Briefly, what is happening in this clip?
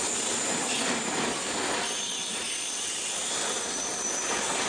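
Diesel-hauled freight train passing at speed.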